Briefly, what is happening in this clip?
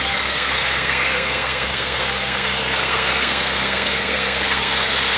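Finn bark blower truck running steadily: a low diesel engine hum with a steady rushing hiss of air and mulch blowing out through the hose.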